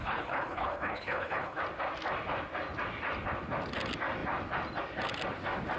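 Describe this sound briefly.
South African Railways steam locomotive working under steam.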